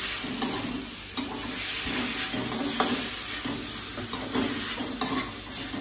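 Chopped vegetables stir-frying in a steel kadhai (wok) over a gas flame: a steady sizzle, with the metal spoon scraping and clinking against the pan now and then as they are stirred.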